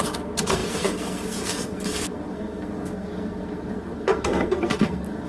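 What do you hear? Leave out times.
Green beans and chopped cashews stirred in a nonstick frying pan.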